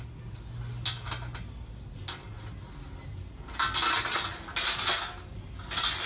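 Lengths of steel chain clinking and rattling as they are handled and pulled from the reel: a few single clinks, then two longer runs of jingling, one around the middle and one near the end.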